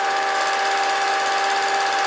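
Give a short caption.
A small motor running steadily: a constant whirring hum with several held tones over a faint hiss, never changing in pitch or level.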